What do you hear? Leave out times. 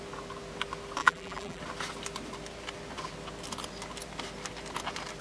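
Handling of a Logitech G700 wireless mouse's plastic body: a few sharp plastic clicks and taps.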